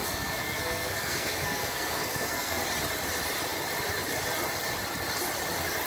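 Steady restaurant background noise: a constant rushing hum, like ventilation running over the tabletop grills, with no distinct events.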